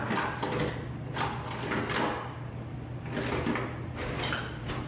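Wooden kitchen drawer being opened and rummaged through, with a run of knocks and clatters of the cookware inside.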